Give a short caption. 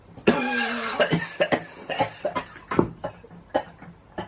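Two short hissing puffs from a bear-spray (pepper spray) canister.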